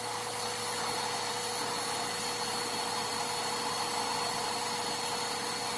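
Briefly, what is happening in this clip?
Vacuum cleaner running steadily, a constant motor whine over rushing air.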